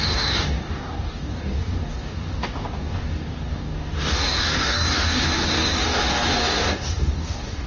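Cordless drill-driver driving screws into a wooden stake in two runs: a short burst at the start and a longer, louder run of about three seconds beginning a little after four seconds in, each with a high motor whine.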